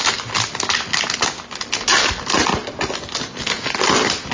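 Foil wrapper of a trading card pack crinkling and being torn open, in a run of sharp rustles with the loudest ones about two seconds in and near the end.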